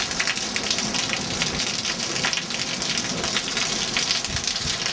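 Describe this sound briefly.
Heavy hurricane rain pouring down, a dense hiss full of close spatters.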